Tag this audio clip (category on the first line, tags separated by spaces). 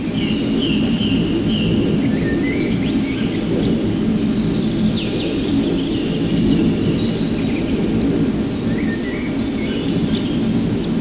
Soundscapes > Nature
data-to-sound Dendrophone raspberry-pi soundscape nature alice-holt-forest artistic-intervention weather-data natural-soundscape sound-installation